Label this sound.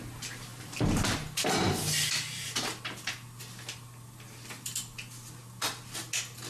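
tape measure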